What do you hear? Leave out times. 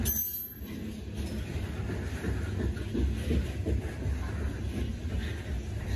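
Train rolling past: a steady low rumble of wheels on the rails.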